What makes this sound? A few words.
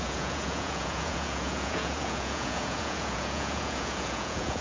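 wind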